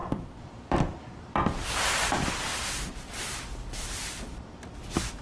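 High-heeled shoes clicking on a wooden floor, four sharp steps about two-thirds of a second apart, then a soft rustle of clothing as someone sits down on a wooden chair; one more tap near the end.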